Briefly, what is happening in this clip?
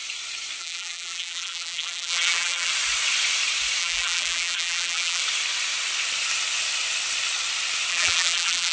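Marinated beef skirt steak sizzling as it sears in hot oil in a frying pan.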